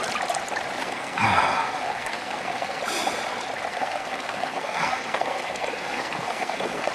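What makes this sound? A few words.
stream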